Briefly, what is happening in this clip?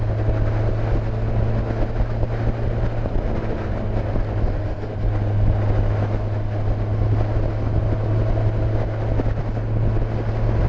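Motorcycle engine running steadily at cruising speed, with wind and road noise.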